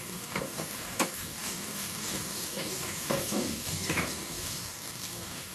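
A plastic-gloved hand squishing and kneading raw minced meat in a stainless steel bowl: wet squelching and stirring, with a few sharp clicks of hand or glove against the bowl, the sharpest about a second in.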